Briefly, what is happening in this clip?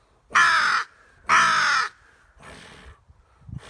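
A person imitating crow caws.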